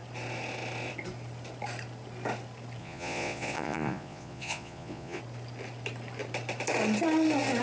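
Close-up eating sounds of a seafood boil: scattered small clicks and smacks of chewing and utensils over a low steady hum, with one louder knock about three and a half seconds in and a short hummed "mm" near the end.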